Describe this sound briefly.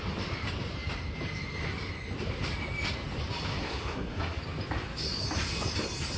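Loaded BCNA covered freight wagons rolling past, their wheels clattering over the rail joints in an irregular run of clacks. Stretches of high-pitched wheel squeal come and go throughout, over a steady rumble.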